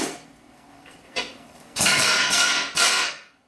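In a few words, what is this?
air hammer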